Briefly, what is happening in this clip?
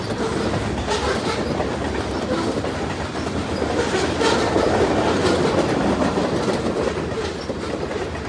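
Freight train of covered hopper cars and tank cars rolling past, a steady rumble with steel wheels clicking and clanking over the rail joints.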